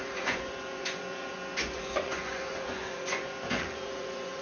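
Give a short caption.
Mazak Integrex 40 CNC multitasking turning center running.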